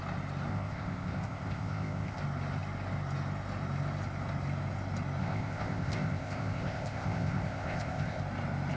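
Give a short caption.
Massey Ferguson tractor's diesel engine running steadily under load while it drives a Welger AP61 small square baler baling hay.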